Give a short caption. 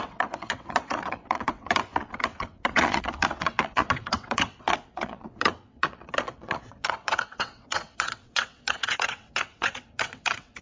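Plastic lip-gloss tubes, lip products and small sample vials clicking and clacking against clear acrylic organizer bins as they are set in place one after another.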